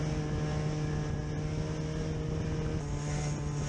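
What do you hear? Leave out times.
Engine of a four-cylinder Hornet-class dirt track race car heard from inside the cockpit, running hard at steady high revs.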